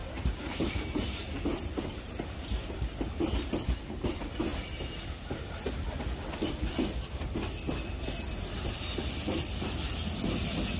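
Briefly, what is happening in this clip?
Loaded freight wagons rolling past close by, their wheels clacking over the rail joints in rapid irregular knocks.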